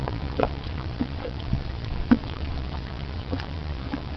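Water lapping against a small wooden boat moored alongside a steel ship hull, a steady low wash with scattered light knocks and clicks.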